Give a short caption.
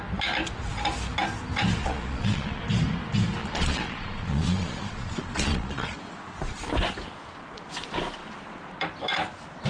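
Irregular metal clanks and knocks from a shop engine hoist and the Mk1 Volkswagen engine and transmission it holds as they are let down onto moving blankets.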